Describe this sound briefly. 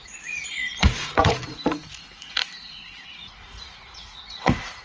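Light axe chopping into a fallen birch trunk.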